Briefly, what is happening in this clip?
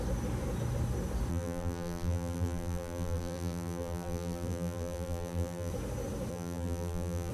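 Room tone through the prayer-hall microphone: a steady low hum with a faint, steady high-pitched tone above it.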